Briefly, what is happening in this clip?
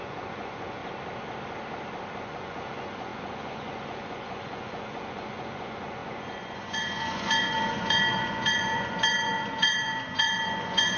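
EMD road-switcher diesel locomotive running steadily.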